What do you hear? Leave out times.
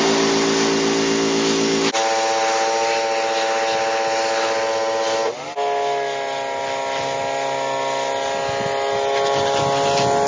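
Electric Sun Joe pressure washer running, its motor giving a steady whine over the hiss of the spray hitting the wooden slats of a crate.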